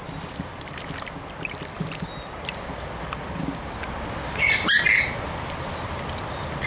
Pierce Road, Milford, Auckland, New Zealand - waterfowl on Lake Pupuke
Recording made while standing on the shore of Lake Pupuke
13 October 2020, 08:42